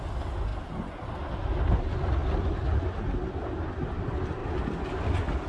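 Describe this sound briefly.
Lava fountain of the Litlihrútur fissure eruption erupting from its crater: a steady deep rumbling noise, like a machine or a train, with a few faint cracks of falling lava chunks.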